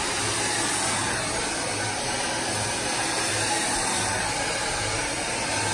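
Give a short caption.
DryBar Buttercup hair dryer running steadily, its rushing hiss swelling and easing gently as it is moved around the head during a blowout.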